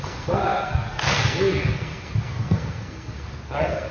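A karate uniform snapping once, sharply, about a second in, as a technique is thrown, ringing briefly in a large hall. A man's voice makes short utterances around it.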